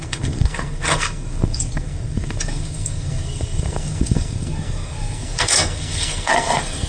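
Scattered clinks, then a few louder knocks about five and a half seconds in, as a metal plate and a hand scrape ambada (roselle) leaves into an aluminium pressure cooker, over a steady low hum.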